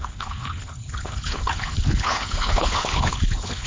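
A cast net thrown into shallow water: small sloshing splashes of wading feet and net, then the weighted net lands with a splash near the end. Wind buffets the microphone throughout.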